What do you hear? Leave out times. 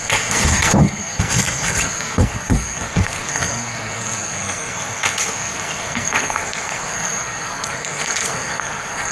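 Night insects, crickets, keep up a steady high-pitched trill.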